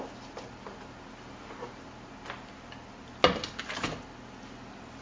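A few light clicks from a salt and pepper grinder being twisted over raw chicken strips. Then, about three seconds in, a louder clatter of a plate knocking against a nonstick skillet as the chicken is tipped in.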